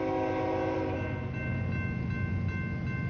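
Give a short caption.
Approaching BNSF intermodal freight train: the diesel locomotives give a low rumble that grows steadily louder. The air horn sounds four blasts, alternating long and short. A grade-crossing bell rings steadily over it.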